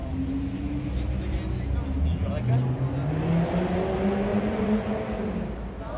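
A car engine running with a low rumble, then rising steadily in pitch for about three seconds as it speeds up, and easing off just before the end.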